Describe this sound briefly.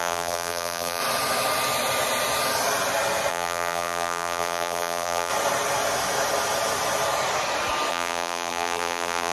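Handheld hair dryer blowing steadily, drying a wet garment.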